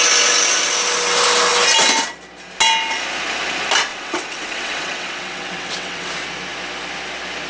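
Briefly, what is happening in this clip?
A horizontal metal-cutting bandsaw runs with a steady hum, its blade cutting through steel tubing.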